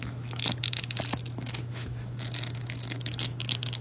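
Fingers working a ruffled fabric skirt onto a small plastic LOL Surprise doll: soft rustling and scratching in a few short spells, over a steady low hum.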